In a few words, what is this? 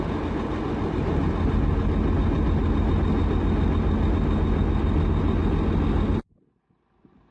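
diesel engine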